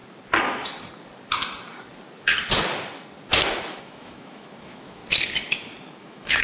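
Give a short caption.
Eggs being cracked open with a table knife over a plastic mixing bowl: a dozen or so sharp taps and knocks spaced through the quiet.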